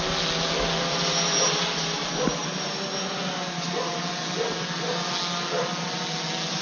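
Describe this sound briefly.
DJI Phantom 4 quadcopter's motors and propellers buzzing steadily in flight, a multi-toned hum that holds nearly the same pitch throughout.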